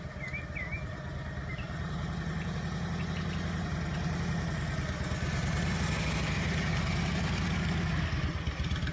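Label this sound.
motorcycle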